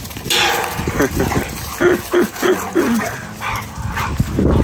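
American Bully puppies play-fighting, barking and yipping: one loud bark about half a second in, then a quick run of about four short yips around two seconds in.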